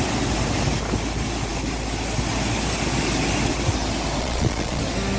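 A motor vehicle's engine running steadily, a low rumble under outdoor noise, with a few short steady tones near the end.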